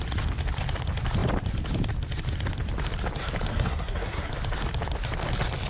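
Wind buffeting a head-mounted camera's microphone with a constant heavy rumble while the wearer runs, footfalls on pavement tapping through it.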